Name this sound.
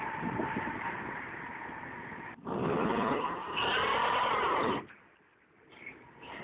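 engine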